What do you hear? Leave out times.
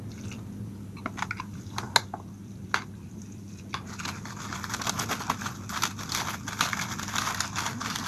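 Plastic food packaging crinkling and rustling as it is handled and opened, with scattered clicks and taps.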